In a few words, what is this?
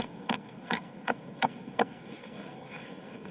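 pliers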